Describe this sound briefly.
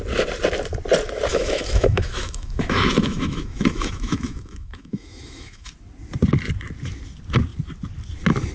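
A small plastic box with a green clip-on lid being handled by hand: crinkling and rustling of plastic and its contents, with frequent sharp clicks and knocks as the lid and box are worked.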